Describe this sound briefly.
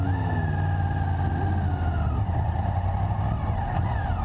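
Motorcycle engines idling close by with a steady hum.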